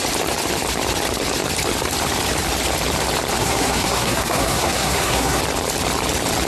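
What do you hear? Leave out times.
Heavy summer downpour falling on a water-covered paved street: a steady, even rush of rain.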